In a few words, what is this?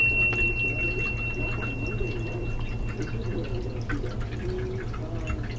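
bell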